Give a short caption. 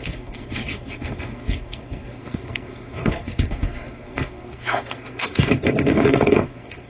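Blue painter's tape being handled, torn and pressed down by fingers onto a holster mold: scattered light taps, rubs and crinkles.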